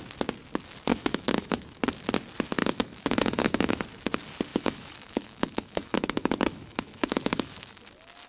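A fireworks display's last barrage: a dense run of sharp bangs and crackles, several a second, that dies away about seven and a half seconds in.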